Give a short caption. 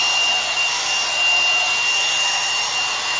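Growom hot air brush running.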